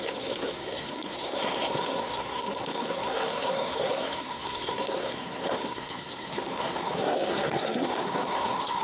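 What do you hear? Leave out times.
Water trickling and dripping down a wet rock face, with a thin steady whine and a few sharp knocks.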